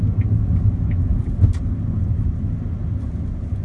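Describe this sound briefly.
Road noise inside a moving car's cabin: a steady low rumble of tyres and engine.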